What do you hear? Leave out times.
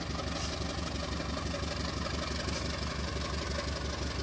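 Diesel locomotive passing at close range while hauling passenger coaches.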